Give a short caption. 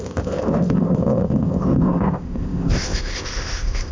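Irregular knocks, rattles and handling noises in a Hobie kayak on the water, with a muffled voice at times.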